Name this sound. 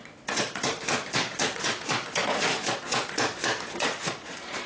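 playing cards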